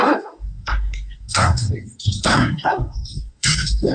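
Handling noise as a webcam is picked up and moved: a few sharp clicks and knocks over a low, uneven rumble.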